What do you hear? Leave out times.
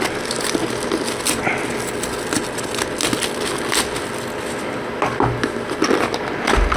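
Foil trading-card pack wrappers crinkling and tearing, with cards being handled, sharp little clicks and rustles scattered throughout.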